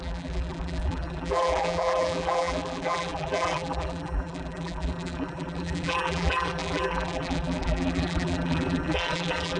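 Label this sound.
train horn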